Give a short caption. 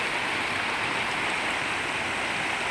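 Shallow mountain stream running over stones and small riffles between boulders: a steady, even rush of water.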